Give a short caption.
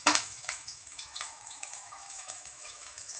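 Chopped garlic dropped into hot cooking oil in a wok, starting to sizzle and crackle at once.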